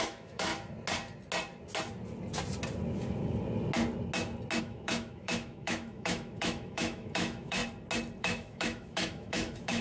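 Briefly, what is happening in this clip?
Hand hammer beating red-hot 80CrV2 steel on a 66 lb cast steel anvil.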